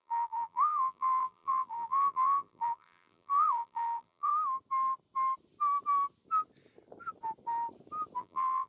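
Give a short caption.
A person whistling a quick tune of short notes that step and slide up and down.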